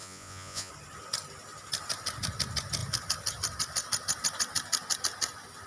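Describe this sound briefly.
Impact sprinklers watering a grass football pitch, ticking as they turn.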